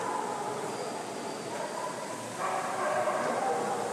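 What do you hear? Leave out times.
Dogs barking over a background of crowd chatter.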